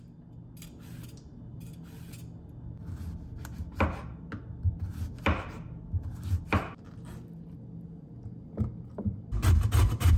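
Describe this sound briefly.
A chef's knife cuts a cucumber on a bamboo cutting board.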